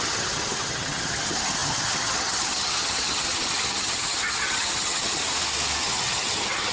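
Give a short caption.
Waterfall splashing down a rock face into a pool.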